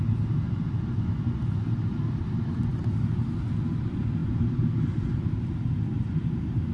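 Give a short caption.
Steady low rumble of a Boeing 777-300's cabin in flight: engine and airflow noise heard from a window seat near the wing.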